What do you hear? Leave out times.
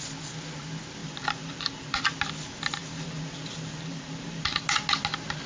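Small clear plastic glitter jar shaken and tapped upside down over a glass dish.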